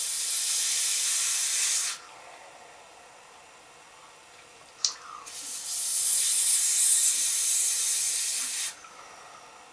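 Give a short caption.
Five long drags on a single-coil, cotton-wicked Immortalizer dripping atomizer on a brass Nzonic mechanical mod.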